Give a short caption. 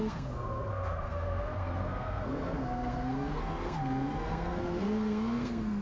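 Mazda Miata drift car heard from inside the cabin: the engine revs up and down over and over, holding high revs through long slides, with tyres squealing and skidding underneath.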